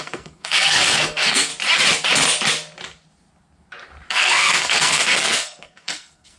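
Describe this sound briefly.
Cordless driver with a socket running nuts down onto the turret locking studs of a Bridgeport milling machine.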